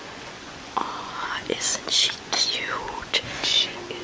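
Soft whispering, with a few sharp clicks between the whispers.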